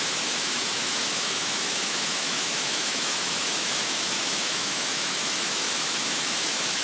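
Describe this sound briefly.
Small waterfall's falling water making a steady, even hiss.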